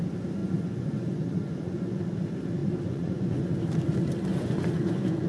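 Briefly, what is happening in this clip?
Cabin noise of a Boeing 777-200 on landing, heard from a seat by the wing.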